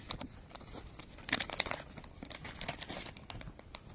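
Metallised plastic bag crinkling in the hand as a cable adapter is taken out of it, a run of irregular crackles that is loudest about halfway through and dies away near the end.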